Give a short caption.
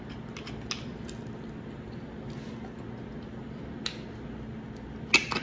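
Close-up eating sounds: scattered wet chewing and lip smacks, with small clicks of a spoon scraping marrow from a beef shank bone, over a faint steady hum.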